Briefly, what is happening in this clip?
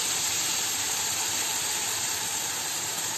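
Malpua batter sizzling in hot oil on a flat griddle (tawa).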